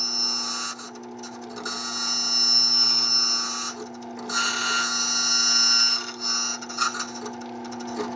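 Keyline Meta 106 key-cutting machine running with a steady motor hum while its cutter grinds into a key blank layer by layer. The high grinding hiss comes and goes several times as the blank is fed into and pulled back from the cutter.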